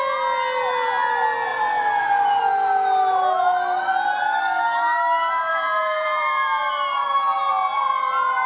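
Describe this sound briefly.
Several fire truck sirens wailing at once, their pitches rising and falling out of step with one another, as the trucks drive slowly past.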